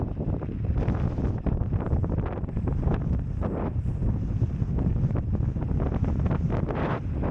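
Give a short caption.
Wind buffeting the microphone during a fast mountain-bike descent on a gravel road. Mixed in is the steady rattle of tyres and bike over loose stones.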